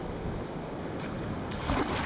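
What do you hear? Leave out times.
Water splashing and sloshing right at an action camera held at the surface.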